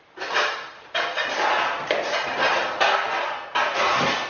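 Packaging being handled and opened on a kitchen counter: several stretches of rustling and crinkling, with a few sharp clicks and knocks.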